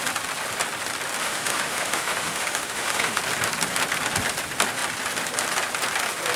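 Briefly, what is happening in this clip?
Steady patter of rain during a thunderstorm, with wind.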